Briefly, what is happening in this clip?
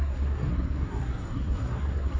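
Steady low rumble of city traffic that slowly grows louder.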